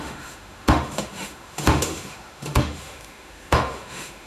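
A steel meat cleaver chopping grilled pork on a wooden cutting board: five sharp chops, about one a second, with lighter knocks between.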